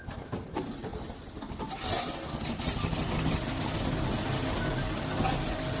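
Automatic nail counting and boxing machine running: a steady mechanical clatter with a high hiss and several short knocks, the loudest about two seconds in.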